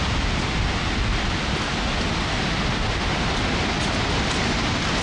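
Steady rushing of Shiraito Falls, growing slightly louder toward the end.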